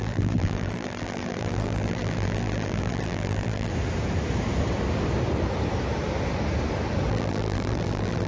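Steady rushing of a swollen, muddy river in flood, with two brief low thumps about half a second in.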